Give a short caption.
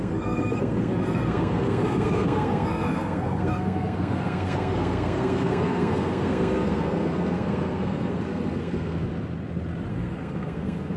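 Cat 432F backhoe loader's diesel engine running under load as it works dirt with its front bucket.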